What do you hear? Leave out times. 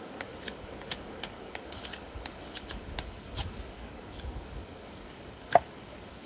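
SOG Tech Bowie knife blade carving into dry oak: faint, scattered scraping and crackling ticks.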